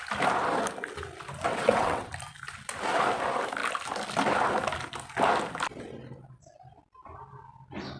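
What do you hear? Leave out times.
Hands sloshing and swirling thick muddy water in a plastic tub, in repeated loud swishing surges.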